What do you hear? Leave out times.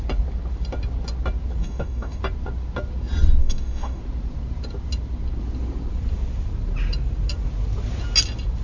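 Scattered light clicks and clinks of metal parts being handled, a steel straightedge against a cast-iron exhaust manifold.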